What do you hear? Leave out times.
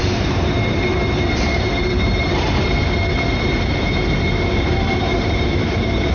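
Alstom Movia R151 metro train standing at the platform.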